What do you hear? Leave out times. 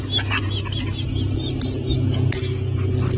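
Small birds chirping in many short, high calls over a steady low hum.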